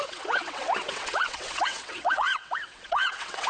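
Puppy yelping in short, high, repeated cries, about two or three a second, over the splashing of feet in shallow stream water during the first half.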